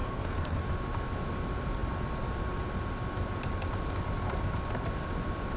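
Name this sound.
computer keyboard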